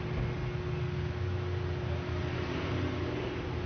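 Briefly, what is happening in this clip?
Steady room noise: an even hiss with a low hum and one faint constant tone underneath, such as a small electric fan and the microphone's electrical hum make.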